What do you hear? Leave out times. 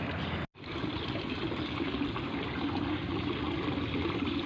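Shallow stream running over stones, a steady trickle of water.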